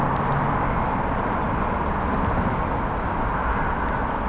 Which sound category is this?
Soundscapes > Urban